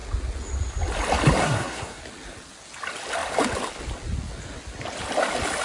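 Boots wading through a shallow, muddy streambed: faint, intermittent sloshing and squelching as each foot is pulled from the soft bottom, with a low rumble of wind on the microphone.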